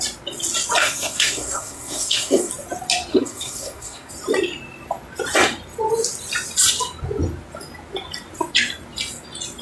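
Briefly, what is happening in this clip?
Close-up eating sounds: wet chewing and mouth smacking on grilled shrimp, with scattered short clicks and crackles as shrimp are peeled by hand.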